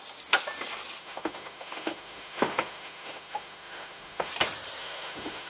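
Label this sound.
timing belt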